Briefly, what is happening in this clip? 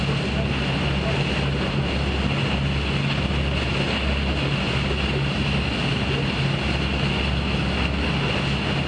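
A party boat's engines running steadily under way, a constant low drone, with water rushing past the hull.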